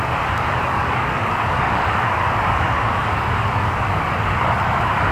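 Steady rushing background noise, an even hiss with a low rumble underneath, unchanged throughout and with no distinct events.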